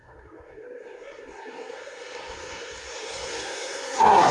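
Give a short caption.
A man breathing hard through a deadlift repetition.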